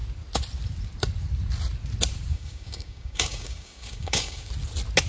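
Machete chopping at brush and ground: a string of sharp strikes, roughly one or two a second and irregularly spaced, over a steady low rumble.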